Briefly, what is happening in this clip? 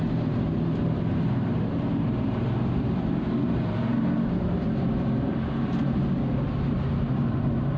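Pro Truck race truck's engine heard from inside the cab at racing speed. It runs hard at a steady pitch for most of the time.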